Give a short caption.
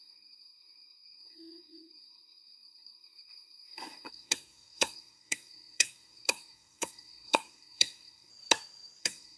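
Machete chopping into a wooden pole.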